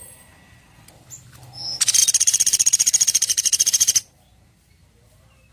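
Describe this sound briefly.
Sunda pygmy woodpecker calling.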